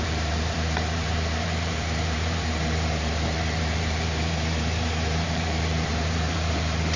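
A steady low mechanical hum with a light hiss, and two faint clicks, one about a second in and one near the end.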